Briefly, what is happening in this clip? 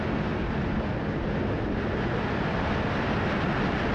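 Snowmobile engine running at speed along a trail, heard from the rider's seat over a steady rush of wind and track noise.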